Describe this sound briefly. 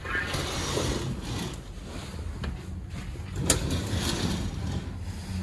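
Curtains being drawn open along their rail.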